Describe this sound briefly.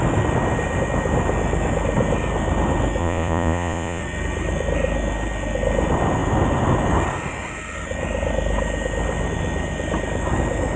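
Steady low rumble of a fishing boat at sea, wind and engine drone on the camera microphone, with a faint steady high tone throughout.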